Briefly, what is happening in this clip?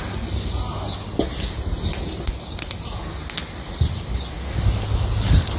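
Small twig-and-stick wood fire in a metal fire pit crackling, with sharp pops scattered through it.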